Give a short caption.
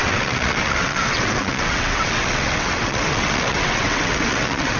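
Rolls-Royce Trent 700 turbofans of an Airbus A330-300 climbing out after takeoff.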